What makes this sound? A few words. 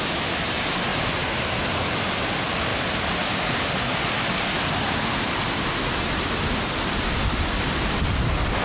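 waterfall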